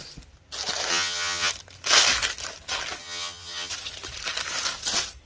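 Cloth rustling and crumpling as a folded suit piece is unfolded and shaken out by hand, in several bursts, loudest about one and a half seconds in.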